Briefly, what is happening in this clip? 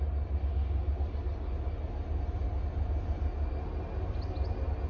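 Class 66 diesel locomotive's two-stroke V12 engine running as it approaches, a steady low drone.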